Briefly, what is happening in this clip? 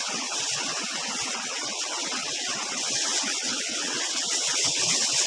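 Wind and road noise on a roof-mounted camera of a moving vehicle on a wet road.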